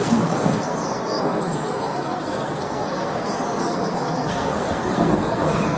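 Woodland ambience: a steady outdoor background noise with small birds chirping faintly.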